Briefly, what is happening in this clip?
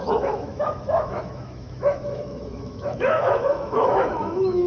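Animal calls.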